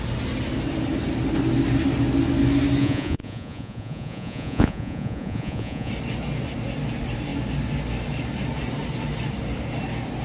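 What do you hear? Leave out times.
Dock fuel pump running and gasoline flowing through the hose nozzle into a red plastic portable fuel can. A steady hum and rush of flow.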